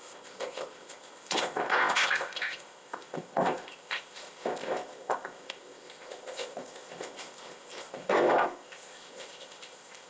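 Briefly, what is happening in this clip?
Workbench handling noises while syntactic dough is worked into an epoxy mold shell: irregular clicks and knocks of tools and a wooden stick picked up and set down, with several longer stretches of scraping and rubbing.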